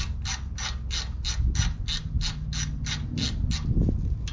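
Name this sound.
ratchet wrench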